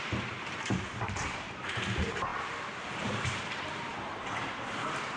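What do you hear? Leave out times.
Ice hockey play close to the goal: skate blades scraping and carving the ice, with many sharp knocks and thuds from sticks and puck.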